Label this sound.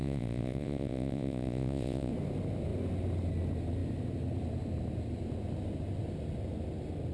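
motorcycle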